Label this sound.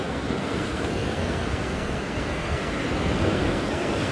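ocean waves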